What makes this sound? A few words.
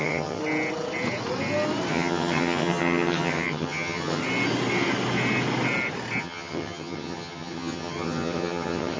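backhoe loader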